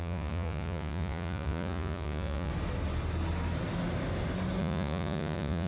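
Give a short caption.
City bus under way, heard from inside the passenger cabin: a steady low engine drone with road noise.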